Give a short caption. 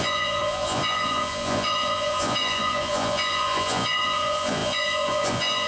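A steam locomotive standing at the platform, hissing steam with several steady tones held throughout.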